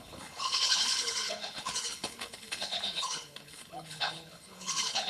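Nigerian dwarf goat kids bleating: about four calls, the first the longest at over a second, the others shorter.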